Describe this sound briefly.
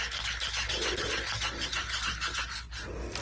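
A wooden stir stick scraping round the inside of a mixing cup as epoxy resin is stirred.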